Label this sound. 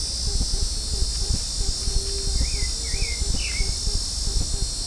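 insects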